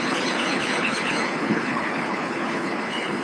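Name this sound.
bird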